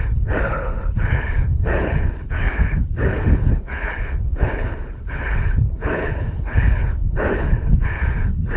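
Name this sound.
breathing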